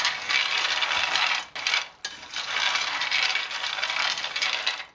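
Cocoa beans being dry-roasted in a frying pan, stirred with a wooden spatula: a steady rattling, scraping clatter of the hard beans against the pan and each other, easing off briefly about two seconds in.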